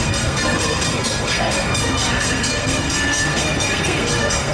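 Railroad grade-crossing bell ringing with rapid, evenly spaced strikes as the crossing gate comes down, warning of an approaching train, over a steady low rumble.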